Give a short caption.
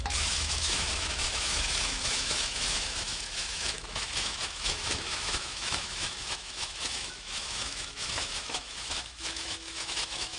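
Thin plastic bag crinkling and rustling as it is shaken.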